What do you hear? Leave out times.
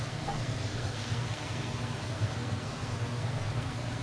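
Hot oil sizzling faintly in a nonstick frying pan as diced potatoes are pushed to one side with a plastic spatula to drain, with a few light scrapes of the spatula over a steady low hum.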